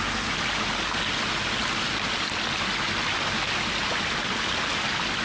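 A small stream running over rocks: a steady rush of water, with a couple of brief ticks about two and two and a half seconds in.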